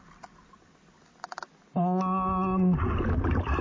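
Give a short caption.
Scuba regulator breathing underwater.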